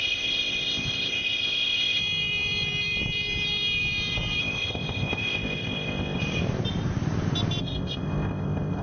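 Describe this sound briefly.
Motorcycle ride in group traffic: a steady low engine and wind rumble.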